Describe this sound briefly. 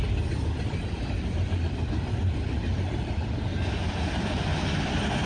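Double-stack intermodal well cars of a freight train rolling past.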